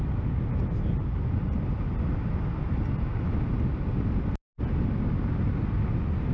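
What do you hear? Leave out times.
Steady rush of wind and road noise from riding a YUME X7 electric scooter at speed, heaviest in the low end.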